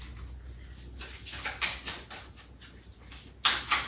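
Oracle cards being shuffled by hand: a quiet, irregular run of quick card flicks and rustles, with a couple of louder ones near the end.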